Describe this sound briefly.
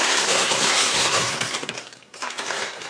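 Paper takeout bags rustling and crinkling as they are unpacked, with short knocks as cardboard nugget boxes and plastic sauce cups are set down on a wooden table.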